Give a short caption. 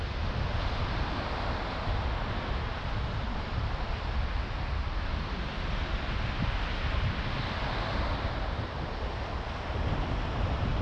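Strong wind buffeting the microphone with a heavy low rumble, over the steady hiss of surf washing on the beach.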